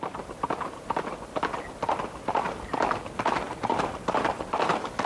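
Steady rhythmic footfalls, about two a second, growing louder as they approach.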